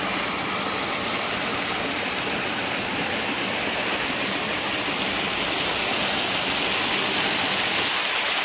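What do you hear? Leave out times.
Rushing water of the Çandır stream, a steady rush that grows gradually louder.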